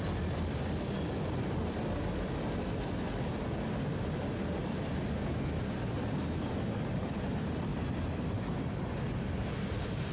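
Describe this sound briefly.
Freight train of gondola cars rolling past close by: steady, loud noise of steel wheels running on the rails.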